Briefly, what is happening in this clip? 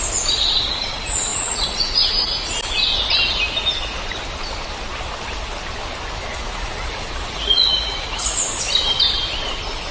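Small birds chirping in scattered flurries over a steady outdoor hiss of wind and water.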